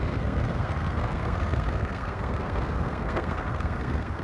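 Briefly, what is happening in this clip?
Wind buffeting the microphone of a camera held out of a slowly moving car's window, over the car's road and engine noise.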